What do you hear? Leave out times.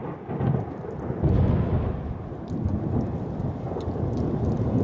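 Thunder.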